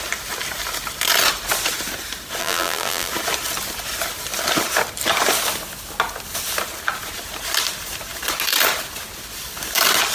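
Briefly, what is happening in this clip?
Fabric drawstring makeup bag being handled and gathered up: the cloth rustles and crinkles in short bursts.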